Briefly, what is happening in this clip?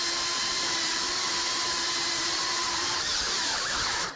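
Small FPV racing quadcopter's brushless motors whining at high speed. The pitch dips and recovers with the throttle.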